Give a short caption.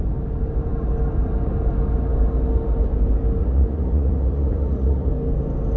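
Steady low rumble with a faint constant hum, heard from inside a parked car.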